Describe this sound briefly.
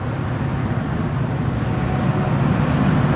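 Three diesel freight locomotives approaching along the track, their engines' low drone growing steadily louder.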